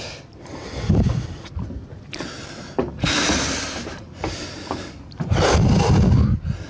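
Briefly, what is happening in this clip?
A man breathing hard and panting, out of breath from climbing many flights of observation-tower stairs.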